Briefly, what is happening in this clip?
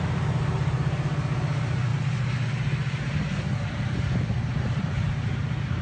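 MARC MP36PH-3C diesel locomotive's EMD 16-cylinder two-stroke engine under load as it shoves the departing commuter train away: a steady low drone over a hiss, slowly fading as it recedes.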